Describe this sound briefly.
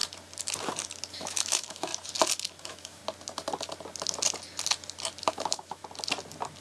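Doll packaging crinkling and rustling with a rapid run of small clicks and rattles as a doll is worked loose from its box.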